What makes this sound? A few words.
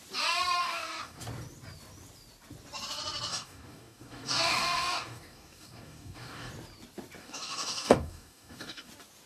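lamb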